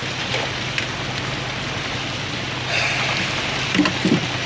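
Car engine running at a steady drone under rain and wet-road hiss, with a short louder sound near the end.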